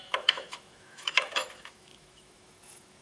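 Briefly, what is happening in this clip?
Steel spanner and motorcycle rear suspension parts clinking, knocking and scraping irregularly as the rear shock is worked into its mounting to line up the bolt.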